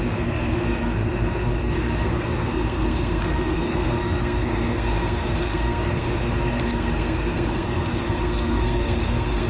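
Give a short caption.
Steady night-time insect chorus: a high, evenly pulsing trill that never lets up, with a low steady hum underneath.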